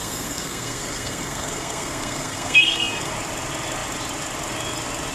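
Chevrolet Spark's four-cylinder Ecotec engine idling steadily and quietly, running smoothly on its newly replaced cylinder head gasket. A brief high chirp about two and a half seconds in.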